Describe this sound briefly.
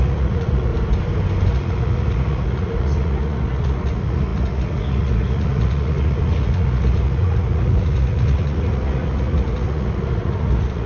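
Dennis Trident double-decker bus's diesel engine, heard from inside the passenger saloon, pulling hard under heavy throttle.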